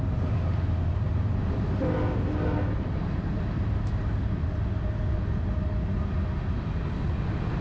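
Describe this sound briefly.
Wind buffeting the microphone: a loud, steady low rumble.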